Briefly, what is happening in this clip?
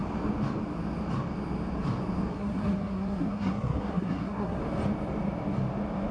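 A train of heritage passenger cars rolling slowly past on the rails: a steady rumble of wheels with a low hum. Wheels click over rail joints.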